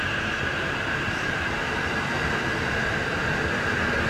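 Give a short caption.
JR E353 series electric train with Mitsubishi IGBT-VVVF inverter drive running, over a steady high-pitched hum.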